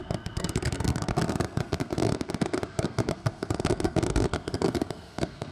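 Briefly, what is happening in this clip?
Fireworks display: scattered bangs of bursting shells.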